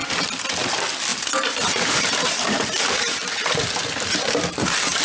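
Plastic bags and cellophane packaging crinkling and rustling as a hand rummages through a cardboard box of trash, with small sharp crackles and a couple of louder snaps about two and a half and four and a half seconds in.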